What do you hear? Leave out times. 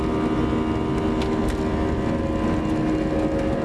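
Airbus A320-211's CFM56 turbofan engines at takeoff thrust, heard from inside the cabin over the wing: a steady buzz-saw drone of several pitched tones over a deep rumble of the takeoff roll.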